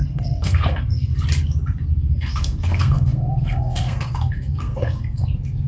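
Water splashing and dripping in a plastic basin as a young monkey paddles its hands in it: many small, irregular splashes.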